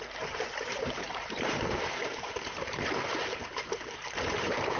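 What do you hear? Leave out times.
Large carp thrashing in a water-filled tarpaulin live well, with irregular splashing and sloshing water.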